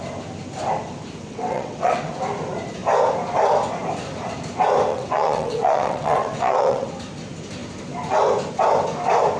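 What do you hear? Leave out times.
Dogs barking in a shelter kennel block.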